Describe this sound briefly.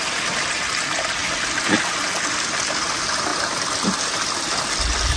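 Steady trickling, rushing sound of running water.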